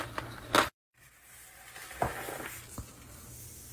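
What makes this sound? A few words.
cornstarch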